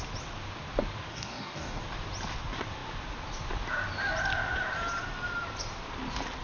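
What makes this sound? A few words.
rooster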